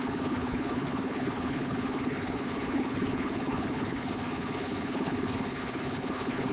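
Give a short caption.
Engine-driven bench circular saw running at a steady speed while a timber beam is ripped lengthwise: a constant engine hum with the blade's cutting noise over it.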